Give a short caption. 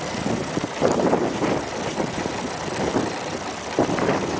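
Strong sandstorm wind buffeting the microphone in gusts.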